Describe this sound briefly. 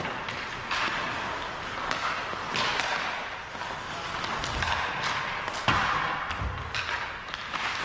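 Ice hockey rink during play: a steady hiss of skates on the ice, broken by irregular clacks of sticks and pucks and a few heavier thuds of pucks or players hitting the boards.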